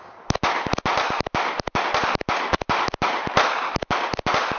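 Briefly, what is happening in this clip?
A short high beep.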